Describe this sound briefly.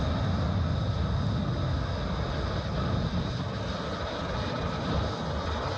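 Two F-35s' Pratt & Whitney F135 turbofan engines running, a steady whine of several tones over a loud rumble.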